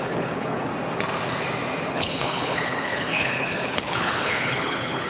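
Badminton rally: racket strings hitting a shuttlecock four times, about a second to a second and a half apart, each a sharp crack in a large sports hall.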